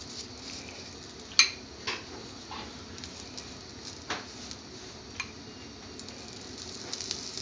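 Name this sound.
frying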